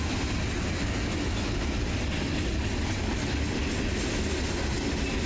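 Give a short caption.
Mixed freight cars of a CSX manifest train rolling past at speed: a loud, steady rumble of steel wheels on rail.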